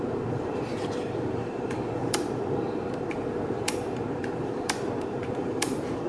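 Sharp plastic clicks as the swivelling head of a Sekonic L-358 light meter is turned and handled. Four louder clicks come about a second apart, among fainter ones, over a faint steady hum.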